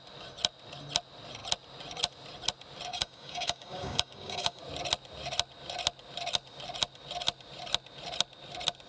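Ratchet wrench clicking steadily, a sharp click about twice a second with lighter clicks between, as it turns a puller to draw out a fuel injector that is seized tight in the cylinder head.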